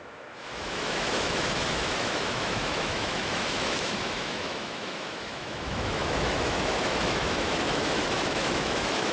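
Sea waves breaking and washing over a rocky shore: a steady rushing surf that comes in about half a second in, eases briefly, then swells louder about five and a half seconds in.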